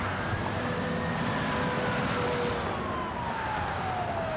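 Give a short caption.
Emergency vehicle siren wailing.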